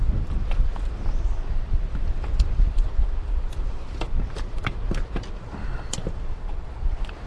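Strong wind buffeting the microphone, a loud steady low rumble, with a few scattered sharp clicks and taps.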